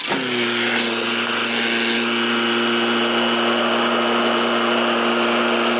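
Audi A4 B7 2.0 TDI four-cylinder diesel engine idling steadily, with the engine running while the cooling system is bled.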